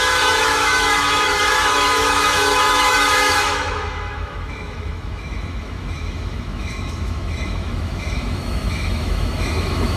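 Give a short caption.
Nathan P5 chime horn on a Norfolk Southern SD40-2 sounding for a grade crossing.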